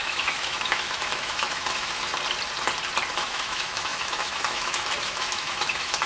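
Hot oil sizzling with constant small crackles around a whole stuffed chicken shallow-frying in a pan.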